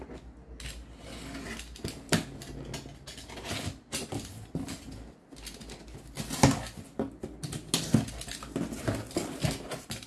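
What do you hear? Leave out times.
Irregular knocks, clicks and rustling of objects being handled as a delivery box is opened and unpacked.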